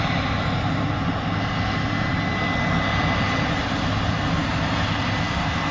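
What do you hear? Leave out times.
Steady, loud machine noise.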